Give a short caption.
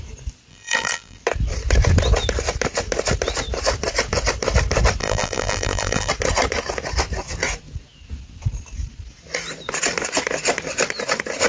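A metal spatula scraping and turning fried dough in a shallow metal pan of oil: dense scratching in three stretches that break off suddenly.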